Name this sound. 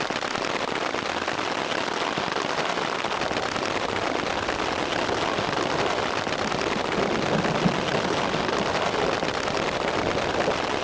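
rain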